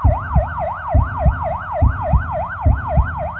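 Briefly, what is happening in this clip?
Ambulance siren.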